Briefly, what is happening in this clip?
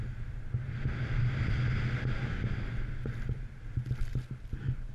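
Riding through deep powder snow.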